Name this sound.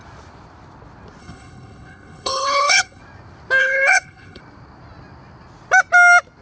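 goose call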